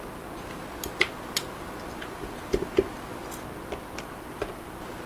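Scattered sharp plastic clicks as keycaps, with their mechanical switches still attached, are pulled from a small acrylic macropad with a wire keycap puller and set down.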